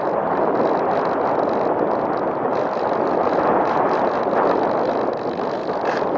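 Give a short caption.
Steady rush of wind over a wing-mounted camera on a Bixler v1.1 foam RC glider in flight.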